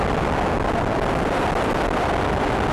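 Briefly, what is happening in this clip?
Go-kart engine running hard through a lap, heard from an onboard camera, loud and distorted, with the engine note rising and falling through the bends. Wind rushes over the microphone throughout.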